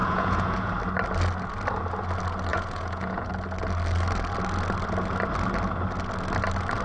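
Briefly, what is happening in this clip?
Airflow rushing over the microphone of a camera mounted on a hang glider in flight, a steady wind noise.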